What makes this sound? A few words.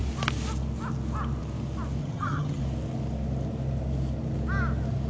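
bird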